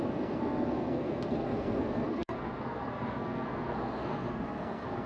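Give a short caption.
Steady road and engine noise of a Mahindra Thar driving at highway speed.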